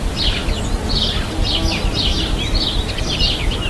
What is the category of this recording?
Sound effects > Animals